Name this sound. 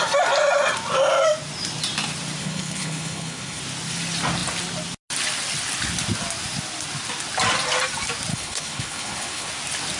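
rooster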